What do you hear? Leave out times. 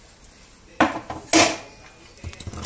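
Dry short tube pasta poured from a crumpled bag into a ceramic bowl.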